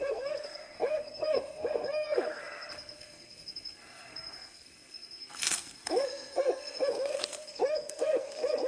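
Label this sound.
owl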